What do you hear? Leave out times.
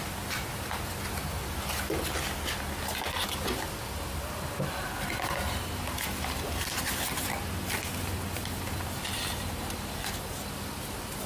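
Small cardboard box being opened and handled: scattered taps, scrapes and rustles of the flaps and a folded paper manual, over a steady low hum.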